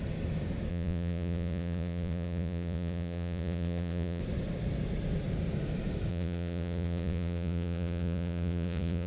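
Steady rushing of air in the cockpit of an L-23 Blaník glider in flight, with a low hum underneath.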